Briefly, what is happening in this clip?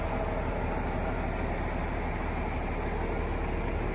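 Toyota Hilux engine idling steadily.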